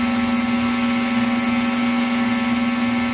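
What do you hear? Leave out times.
FLSun Q5's extruder stepper motor, fitted with a Micro Swiss extruder, whining with a steady tone as it slowly feeds 180 mm of filament for an E-step calibration.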